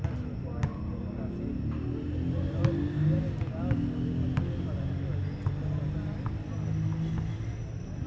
Toma de audio / paisaje sonoro de la cancha de baloncesto de Los Alpes realizada con la grabadora Zoom H6 y el micrófono XY a 120° de apertura a las 8:40 pm aproximadamente. Cantidad media de personas al momento de la grabación, se puede apreciar el sonido de las personas hablando en las graderías, el pasar de unas motocicletas y el sonido de un balón de baloncesto rebotando a pocos metros de la grabadora.
Sonido tónico: Personas hablando.
Señal sonora: Motocicleta pasando.
5 September, ~21:00